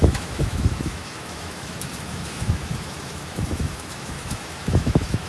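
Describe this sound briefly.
Heavy rain pouring onto a wet street, a dense steady hiss.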